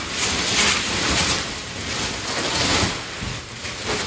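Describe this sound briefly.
Thin plastic bags crinkling and rustling as artificial Christmas tree sections are pulled out of them, in uneven swells of rustle.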